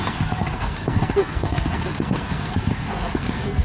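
A horse's hoofbeats on grass as it trots: a run of short, irregular thuds.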